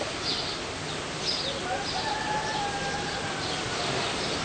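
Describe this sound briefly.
Birds chirping.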